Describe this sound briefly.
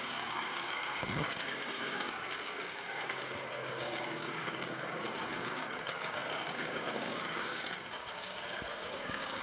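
Hornby OO-gauge GWR 0-4-0T tank locomotive running round the layout: the small electric motor whirs and the wheels rattle and tick steadily over the rails and track joints.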